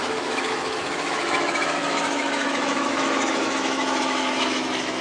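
Engine drone of a passing vehicle, steady with a few held tones, one of which sinks slowly in pitch as it goes by.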